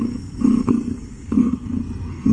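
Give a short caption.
Nursing mother cat purring loudly right at the microphone, a continuous low rumble that swells and fades in quick, even pulses.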